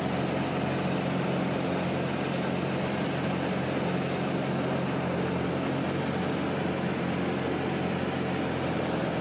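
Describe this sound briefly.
Propeller engine of a two-seat Pitts aerobatic biplane running steadily in cruise, with propeller and air rush, heard from inside the cockpit. The drone holds an even pitch and level throughout.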